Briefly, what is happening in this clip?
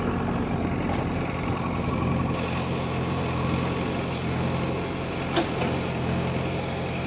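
JCB backhoe loader's diesel engine running steadily.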